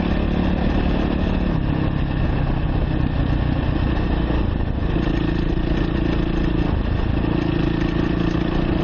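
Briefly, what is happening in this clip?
2009 Yamaha YZ450F dirt bike's single-cylinder four-stroke engine running at low revs as the bike descends a dirt road, the revs rising and easing several times. Heard close up from the rider's position.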